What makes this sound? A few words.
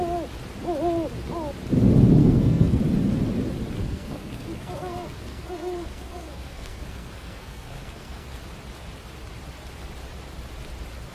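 thunderstorm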